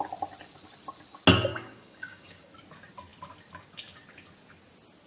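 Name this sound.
liquid pouring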